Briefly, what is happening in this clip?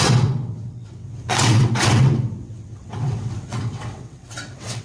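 A power tool runs with a steady whir and hum.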